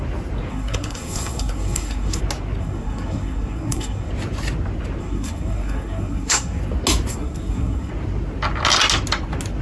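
Small clicks and taps from handling the parts of a spring airsoft M4 rifle, with two sharp clicks about six seconds in and a short clatter near the end.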